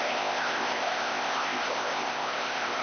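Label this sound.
boat wake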